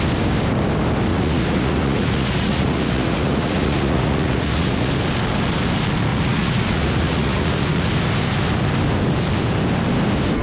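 Heavy wind rush on the microphone at freeway speed, over the steady running of a BMW S1000R's inline-four engine cruising.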